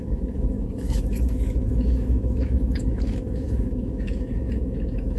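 A person chewing a bite of crispy fried chicken wing with a few faint crunches, over a steady low hum inside a car cabin.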